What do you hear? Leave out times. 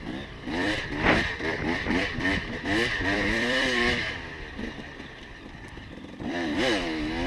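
Dirt bike engine revving up and dropping back repeatedly as the bike is ridden hard around a motocross track, with steady rushing noise underneath.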